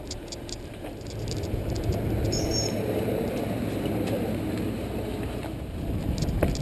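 Mountain bike rolling over a dirt trail: a steady, noisy rumble of tyres and frame vibration, louder near the end.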